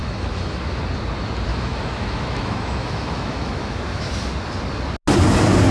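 Steady hum of road traffic, then after a cut about four and a half seconds in, the louder, steady low rumble of a moving escalator.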